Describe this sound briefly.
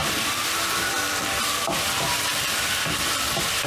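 Onions and freshly added chopped tomato sizzling in hot oil in a non-stick kadai, stirred with a wooden spatula. The spatula knocks and scrapes against the pan several times at irregular intervals.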